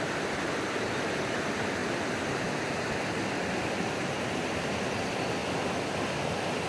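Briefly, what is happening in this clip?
Shallow mountain stream rushing steadily over rocks and through small cascades between boulders.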